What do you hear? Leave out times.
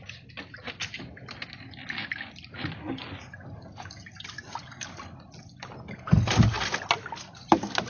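Seawater dripping and trickling off a wet crab-trap net as it is hauled into an outrigger boat, with scattered small clicks and knocks from the traps' frames.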